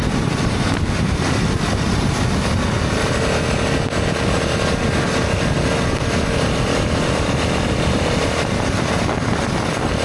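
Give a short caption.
ATV engine running under way on a gravel trail, its note rising and falling several times as the throttle is worked, over a low rumble.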